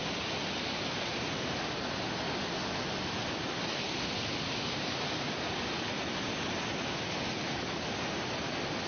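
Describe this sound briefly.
Floodwater pouring over a dam spillway and churning in the river below: a steady, loud rush of water.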